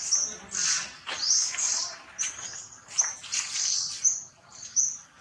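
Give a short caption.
Small birds chirping.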